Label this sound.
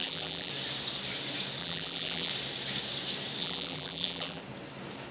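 water tap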